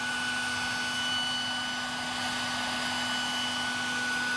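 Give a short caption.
Radio-controlled MD900 scale model helicopter hovering, its motor and rotors giving a steady whine over a rushing whoosh.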